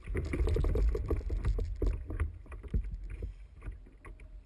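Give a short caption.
Water sloshing and slapping against a plastic sit-on-top kayak, with wind buffeting the microphone and scattered knocks.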